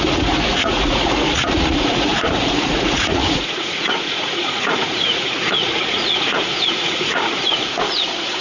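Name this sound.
knife chopping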